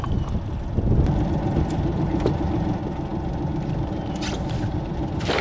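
Cast net being thrown from a jon boat: a few light clinks as the weighted net is gathered and swung, then a splash near the end as it lands on the water, over a steady low rumble.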